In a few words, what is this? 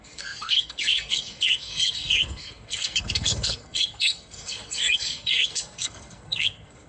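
budgerigar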